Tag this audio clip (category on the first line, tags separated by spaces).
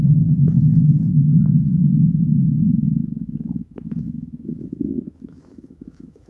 Sound effects > Human sounds and actions
hungry upset growl Phone-recording stomach